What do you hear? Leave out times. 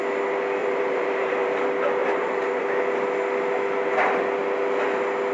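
Freight train of autorack cars rolling past.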